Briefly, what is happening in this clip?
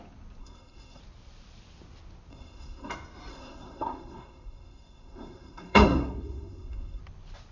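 Length of 2-inch square metal tubing knocking and clanking as it is handled.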